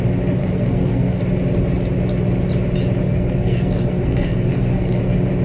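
A person chewing a mouthful of spaghetti while a metal fork clinks lightly against the plate several times in the second half as more noodles are twirled, over a steady low hum.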